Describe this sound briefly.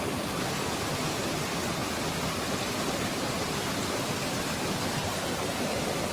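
Waterfall and rapids of brown, swollen river water rushing in a steady roar of noise.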